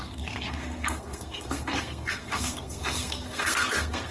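A person biting into a stuffed chicken kebab wrap and chewing the mouthful: faint, irregular crunching from the wrap and its fresh fillings, a little louder near the end.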